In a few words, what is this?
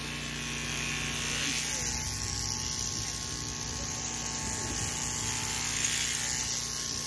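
shearing machine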